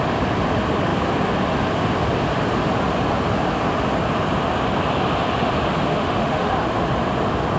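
Rough, storm-driven surf breaking and washing up a sandy beach: a steady, even roar.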